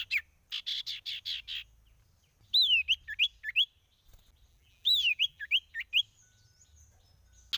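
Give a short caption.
Common iora singing.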